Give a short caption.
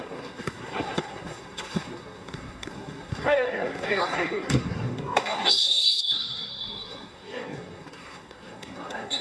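Indoor five-a-side football play: players shouting.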